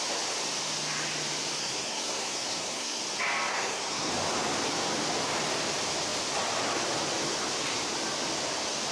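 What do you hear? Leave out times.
A detachable gondola station's machinery runs with a steady loud rumble and hiss as cabins roll through on the station wheels and turn around the bullwheel.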